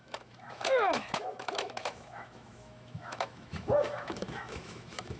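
Two short yelping cries, the first falling steeply in pitch, among scattered sharp clicks.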